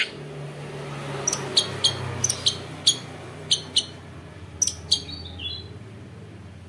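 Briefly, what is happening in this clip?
Female long-tailed shrike giving short, sharp, harsh calls.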